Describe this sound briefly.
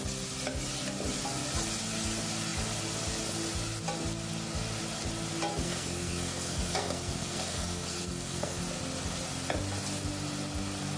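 Onions and spices frying in oil in a pot, sizzling.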